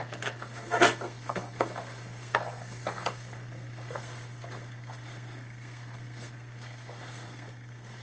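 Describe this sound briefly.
Scattered soft clicks and rustles of pants fabric being smoothed and lifted on an ironing board, and a steam iron being moved and set down, over a steady low hum.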